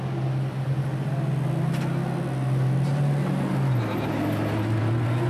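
Race car engine running steadily at low revs in the pit lane, its pitch dropping a step about three and a half seconds in. A brief high-pitched squeal comes near the end.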